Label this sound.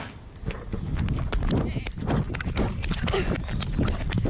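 camera handling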